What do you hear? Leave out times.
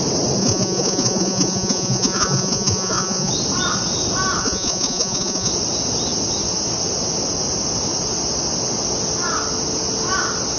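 A crow cawing in runs of four or five short caws, four runs in all, over a steady high drone of cicadas.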